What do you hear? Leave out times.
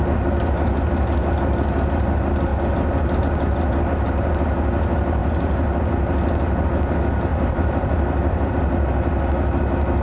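GE C44AC (AC4400CW) diesel locomotive's V16 engine running with a steady, unchanging drone.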